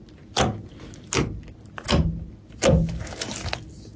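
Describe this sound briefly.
Glossy slime being squeezed, folded and kneaded by hand: sticky squishing with many sharp pops and clicks.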